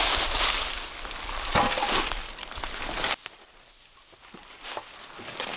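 A shovel scraping and scooping moose droppings out of dry leaf litter, the leaves crunching and crackling loudly. It stops abruptly a little past halfway, leaving only faint rustles and ticks.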